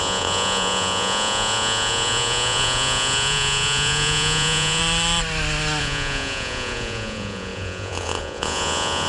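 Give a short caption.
Racing kart engine heard onboard at full race pace, its pitch climbing steadily along each straight and falling away as the throttle is lifted for the corners, over and over.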